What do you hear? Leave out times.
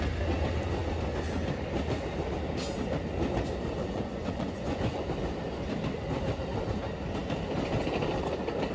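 Amtrak passenger trains passing close by. First the cars roll past with a steady high-pitched ringing over the wheel rumble.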